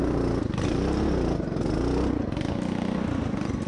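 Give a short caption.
Homemade fat-tire off-road motorcycle's engine running under load on a rocky trail climb, its note rising and falling with the throttle.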